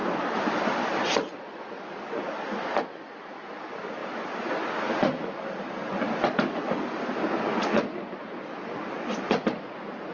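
Aerial fireworks shells bursting, about eight sharp bangs at uneven intervals, with a steady rush of noise between them.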